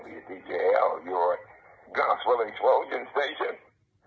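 Speech: a man talking in short phrases, with a brief pause about halfway through.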